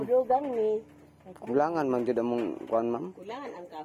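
People talking in short, lively phrases, with a brief pause about a second in.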